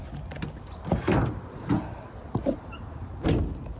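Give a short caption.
A few separate clunks and knocks from a pickup truck's tailgate and bed being handled.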